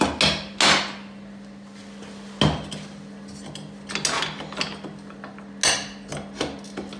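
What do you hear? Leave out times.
Clinks, taps and knocks of small metal parts, pot magnets and steel square tubing being handled on a metal workbench as a magnetic welding holder is assembled and fitted to the tubing.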